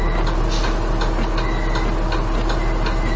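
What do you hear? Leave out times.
Turn-signal indicator ticking steadily in a stopped city bus's cab, over the low hum of the idling diesel engine.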